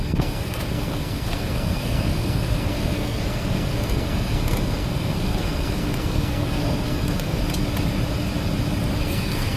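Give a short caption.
Steady low rumble of cabin noise inside an Airbus A380 on the ground.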